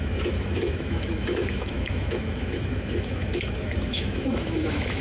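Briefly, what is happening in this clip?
Chewing a mouthful of dry cornstarch: soft, irregular squishy crunches and small mouth clicks, a few at a time, over a low steady hum.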